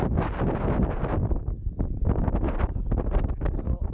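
Gusty wind buffeting the camera's microphone: a loud, uneven rumble that swells and drops with each gust, easing briefly about halfway through.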